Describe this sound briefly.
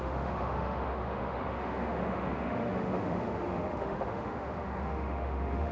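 Heavy trucks' diesel engines running on a road, a deep rumble that swells and fades several times as vehicles pass or pull.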